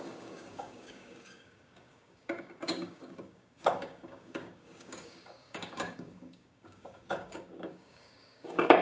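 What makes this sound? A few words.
lathe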